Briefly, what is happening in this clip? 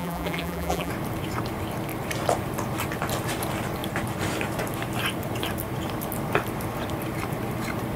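A cat licking and chewing at a piece of salmon held in fingers: faint wet mouth clicks and chewing sounds scattered throughout.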